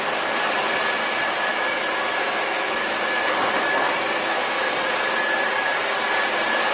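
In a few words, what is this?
tram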